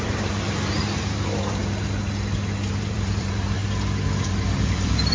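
Bubbling water of aerated aquarium tanks over a steady low hum.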